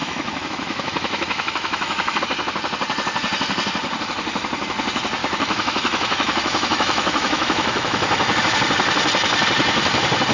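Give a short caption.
Loud, steady drone of a CH-47 Chinook heard from inside its cabin, with a deep hum and high whines.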